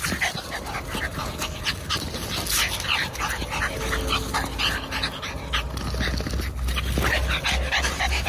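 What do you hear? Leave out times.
Small dogs panting and scuffling on grass as they play, with many short rustles and patters of paws, over a low rumble.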